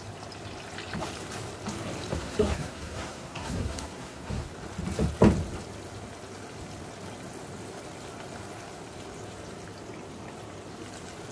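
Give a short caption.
Marinated chunks sizzling in oil with cumin seeds in a pot, a steady hiss.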